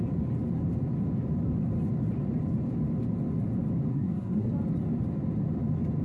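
Cabin noise of an Airbus A320-family jet airliner climbing after takeoff: a steady low roar of engines and airflow with a faint, steady high whine on top.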